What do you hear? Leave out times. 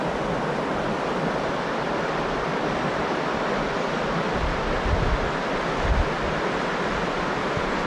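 River water rushing steadily.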